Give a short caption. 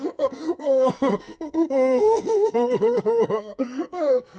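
A man sobbing: a quick run of short, broken sobs with catching breaths between them.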